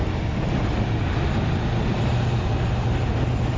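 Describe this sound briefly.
650cc sportbike engine running steadily at road speed, heard through heavy wind noise on the microphone.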